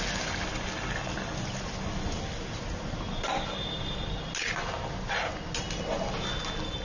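Water poured into an aluminium pressure cooker of thick curry, followed by a steel ladle stirring and clinking against the pot about four times in the second half.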